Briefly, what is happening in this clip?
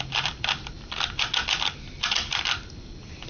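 Original Rubik's brand 3x3 cube being turned quickly by hand, its plastic layers clicking in fast runs of turns with short pauses between; the cube has just been lubricated with Stardust lube.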